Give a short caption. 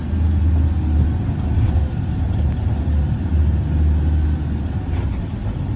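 A van driving along a road, heard from inside the cabin: a steady low rumble of engine and tyre noise.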